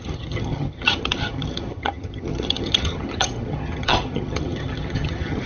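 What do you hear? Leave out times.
Close-up eating of shaved ice (injeolmi bingsu) from a cup: chewing and crunching with sharp clicks and scrapes of the spoon in the cup.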